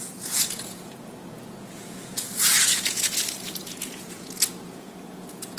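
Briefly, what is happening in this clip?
Two cats play-fighting on a carpeted floor: a few short scratchy bursts of noise.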